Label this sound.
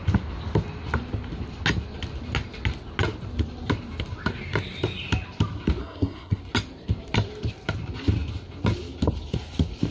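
spoon and bowl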